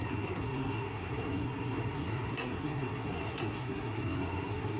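Beaten egg cooking in an oiled frying pan over a gas burner: a faint, steady low burner noise with a few small pops from the pan, three close together at the start and two more around the middle.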